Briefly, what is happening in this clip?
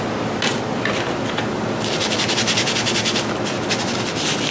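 Resolene finish being wiped onto dyed leather pieces by hand: an applicator rubbing on leather in spells of scrubbing, with a few light knocks.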